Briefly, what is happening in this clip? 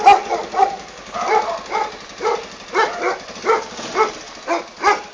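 Quad bike engine running steadily.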